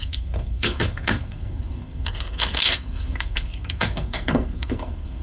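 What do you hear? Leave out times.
Hard plastic parts of a DX Kyuranger robot toy being pulled apart, turned and snapped into place: irregular clicks, clacks and light rattles.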